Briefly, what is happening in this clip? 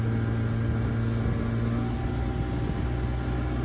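Outboard motor with a "48" badge running steadily at speed, driving the boat under way.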